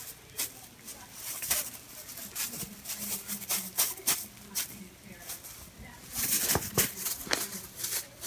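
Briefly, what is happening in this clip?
A cat's claws scratching and rustling against a fabric toy as it grabs and bunny-kicks it: a quick, irregular patter of faint scratches.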